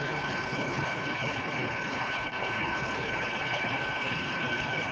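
Model trains running on an exhibition layout: a steady mechanical running noise with a constant high whine, over the general background noise of the hall.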